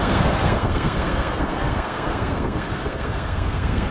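High-water whitewater rapids rushing around an inflatable raft, a steady roar of water with wind buffeting the action camera's microphone.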